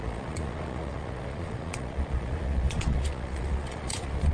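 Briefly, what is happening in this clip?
Scattered small clicks and rustles of a power cable and an orange-handled wire stripper being handled, over a steady low background rumble.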